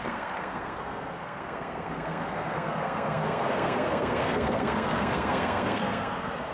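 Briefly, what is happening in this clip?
Road traffic driving over a railway level crossing.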